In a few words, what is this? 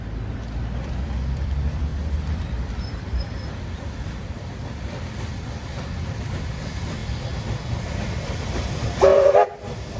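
train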